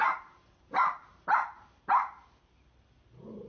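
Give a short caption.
Cavalier King Charles spaniel puppy barking: short, sharp barks in quick runs of three or four with pauses between.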